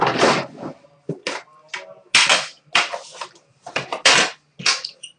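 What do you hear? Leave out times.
Hands tearing the plastic wrap off a hockey card tin and opening it: a string of irregular sharp crackles, clacks and knocks, with a couple of short pauses.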